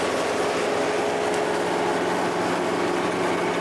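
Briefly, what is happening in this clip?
Tractor engine and a Valentini Skorpion mulcher's rotor running steadily while shredding brush and tall grass.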